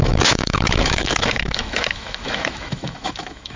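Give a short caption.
Car crash heard from inside the car: engine and road noise grow louder.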